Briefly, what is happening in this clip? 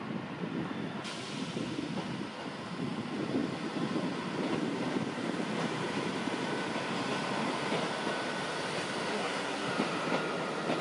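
East Midlands Railway Class 158 diesel multiple unit running past, its wheels clicking rhythmically over rail joints and pointwork.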